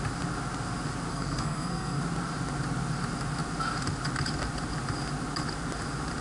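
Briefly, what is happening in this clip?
A few separate computer keyboard keystrokes, scattered clicks while code is typed, over a steady low hum.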